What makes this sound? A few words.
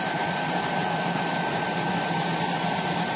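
hair dryer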